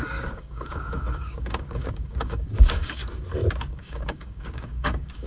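Light, irregular clicks and knocks of a socket wrench turning out a small 7 mm screw from plastic dash trim, over a low steady hum.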